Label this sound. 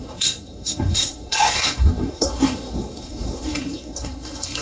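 food mixing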